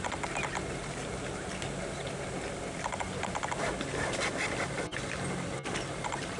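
Common warthog chewing on a piglet carcass: several short clusters of crisp, quick clicks and crunches with pauses between them.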